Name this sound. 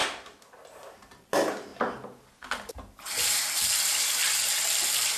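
water tap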